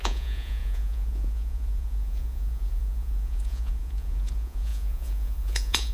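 A couple of sharp metal clicks from a socket and long bar on the car's rear hub nut at the start, then a few faint clicks and more clicks near the end, over a steady low hum.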